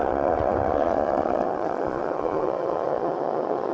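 Skateboard wheels rolling over rough old tennis-court ground, a steady grinding rumble that eases slightly about halfway through.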